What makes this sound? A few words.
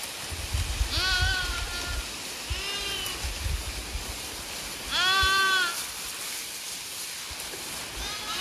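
sheep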